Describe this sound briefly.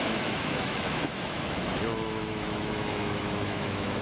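Sea surf breaking on a rocky shore: a steady rush of waves and spray.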